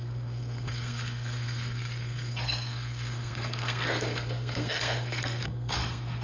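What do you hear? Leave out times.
Spoon and utensils clinking and tapping against a ceramic bowl while ground chicken is seasoned and mixed.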